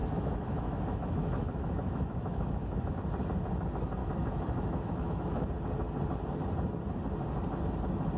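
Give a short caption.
Steady road and engine noise of a car driving on a freeway, heard from inside the car, with no changes in level.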